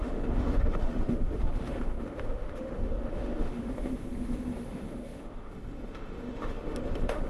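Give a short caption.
Mountain bike being ridden along a dirt trail: tyres rolling and the bike rattling over the ground, over a steady low rumble. A faint whirring tone rises and falls with speed, and sharp knocks come here and there.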